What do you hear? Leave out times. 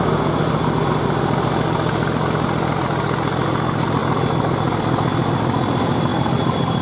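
Diesel locomotive engine working hard under heavy throttle while hauling a passenger train.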